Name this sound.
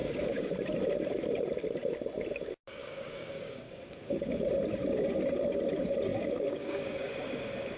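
scuba regulator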